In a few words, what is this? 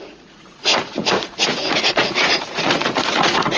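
clothing rustle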